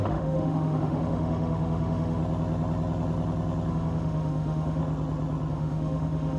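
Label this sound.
car exhaust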